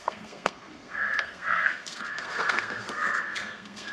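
A crow cawing in the background, a run of about five harsh caws starting about a second in.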